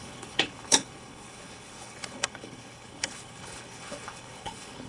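Small clicks and taps of hands fitting a shoulder pad and cape strap onto a collectible statue. There are a few sharp ticks spread over several seconds, the loudest about a second in.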